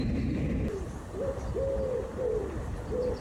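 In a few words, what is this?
pigeon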